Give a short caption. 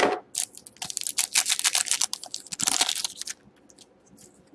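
Foil wrapper of a 2011-12 Panini Titanium hockey card pack crinkling in bursts as it is handled and opened.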